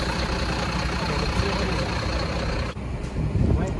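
BharatBenz truck's diesel engine idling steadily. About three seconds in it cuts abruptly to the quieter sound of the truck on the move, heard from inside the cab.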